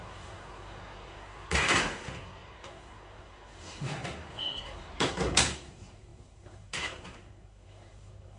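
Metal loaf tins of baked bread set down one after the other on a wire oven rack, with an oven door opening and shutting: a handful of separate clattering knocks and one brief high squeak.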